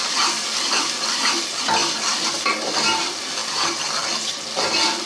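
Onion, green chilli and ginger-garlic masala with turmeric and chilli powder sizzling in hot oil while it is stirred and scraped, about two strokes a second.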